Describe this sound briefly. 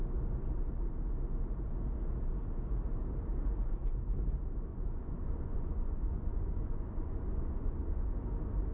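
Car driving at highway speed through a road tunnel: steady low road and engine rumble.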